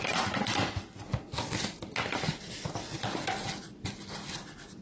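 Rustling, crinkling and light clicking as a protein powder container is handled, busiest in the first second, then scattered clicks.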